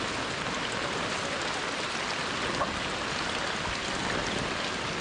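Rain falling steadily, a dense even hiss.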